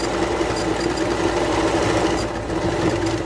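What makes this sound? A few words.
sewing machine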